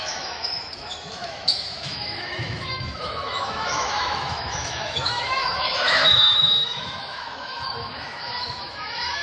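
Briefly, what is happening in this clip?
Volleyball rally in a gymnasium: the ball smacking off players' hands and arms, with players and spectators shouting.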